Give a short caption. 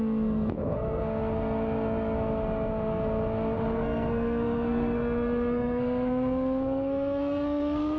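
2021 Kawasaki ZX-10R's inline-four with an SC-Project exhaust, heard on board at track speed.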